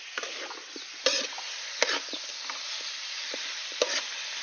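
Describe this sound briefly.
Sauce sizzling in a wok of stir-fried pork ribs with pineapple and bell peppers while a metal ladle stirs and scrapes it.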